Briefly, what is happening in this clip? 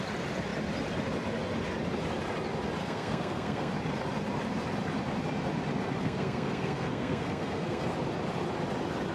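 Freight cars rolling past at speed: a loud, steady rumble of steel wheels on rail with clickety-clack over the rail joints.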